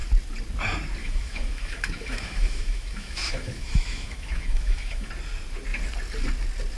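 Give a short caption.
Water slapping and lapping against the hull of a small aluminium boat, with wind buffeting the microphone and scattered light knocks and clicks.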